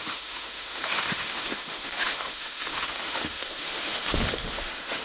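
Footsteps of a person walking outdoors: a few irregular thuds and knocks, the strongest about two thirds of the way through, over a steady high hiss.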